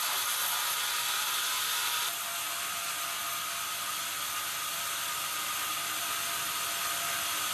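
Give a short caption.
Sawmill band saw running steadily, its blade and drive giving a constant machine noise with a thin high hum.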